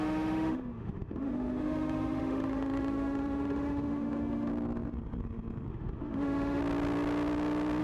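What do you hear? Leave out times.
Motorcycle engine heard from the rider's seat at road speed, its note climbing under throttle and dropping away several times as the throttle is eased or a gear is changed.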